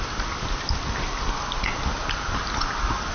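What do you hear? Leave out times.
A person chewing soft fufu and peanut soup close to the microphone, with scattered wet mouth clicks and smacks.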